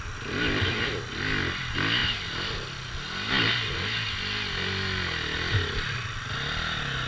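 Four-stroke dirt bike engine climbing a steep, loose slope, the throttle opened and closed over and over so the revs rise and fall several times.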